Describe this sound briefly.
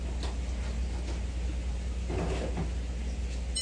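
Steady low hum of aquarium aeration, with a few faint scattered ticks.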